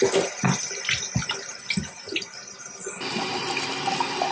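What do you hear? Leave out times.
Bathroom sink tap running, with splashing as warm water is put on the face.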